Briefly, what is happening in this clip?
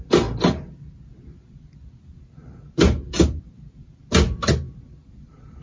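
Solenoid coils of a Gottlieb Robo-War pinball machine fired one after another in the diagnostic solenoid test: five pairs of sharp clacks.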